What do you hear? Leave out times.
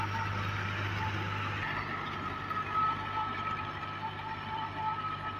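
Al-Ghazi tractor's diesel engine running under load as it drives a rotavator tilling the soil.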